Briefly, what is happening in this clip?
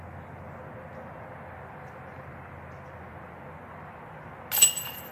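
Disc golf putt striking a metal chain basket.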